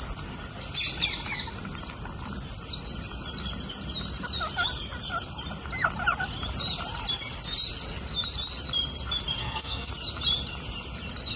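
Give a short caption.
Rose-ringed parakeets chirping and screeching.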